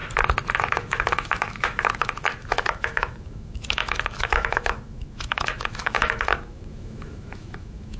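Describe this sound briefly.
Mechanical keyboard keys clacking under fast finger typing close to the microphone.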